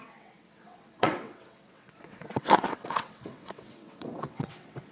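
Kitchen handling noises at a refrigerator: a single thump about a second in, a cluster of clunks and clatters around three seconds, and a few more knocks near the end.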